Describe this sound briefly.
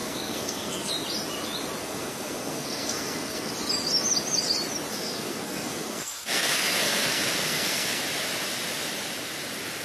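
Outdoor noise: a low rumble with small bird chirps now and then.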